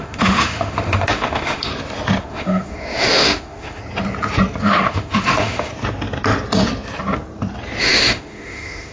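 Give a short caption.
Handling noises of cylindrical batteries being pulled out of one Nitecore charger and pushed into the slots of a Nitecore UM2 charger: irregular plastic clicks, scrapes and rubbing, with a few louder rustling bursts.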